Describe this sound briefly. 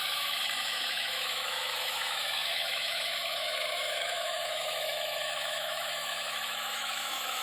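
Cummins QSZ13-G3 13-litre inline-six diesel generator set running steadily at constant speed on a test bench, a loud, even engine and radiator-fan noise with a low steady hum.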